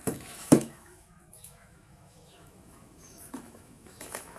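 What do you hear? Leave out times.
Containers being handled on a table.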